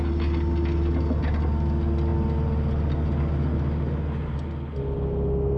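New Holland L220 skid steer's diesel engine running steadily under load while driving a hydraulic rototiller through soil. About five seconds in, the drone shifts to a slightly higher steady tone.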